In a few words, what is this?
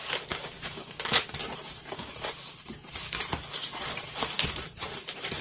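plastic wrapping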